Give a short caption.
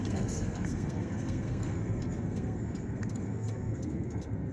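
Road noise heard from inside a moving car: a steady low rumble of tyres and engine.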